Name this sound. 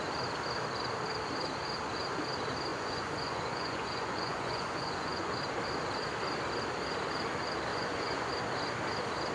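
insect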